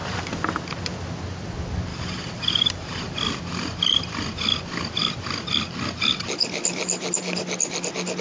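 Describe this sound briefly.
Bow drill making fire: an eastern red cedar spindle, driven by a bow with a deer-hide string, rasps and squeaks as it spins in a cedar hearth board to raise an ember. A few spaced strokes come first.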